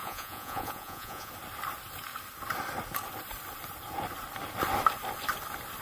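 Skis sliding through snow during a downhill run, with soft irregular swishes and crunches and a sharper tap about four and a half seconds in.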